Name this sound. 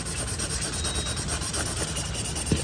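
marker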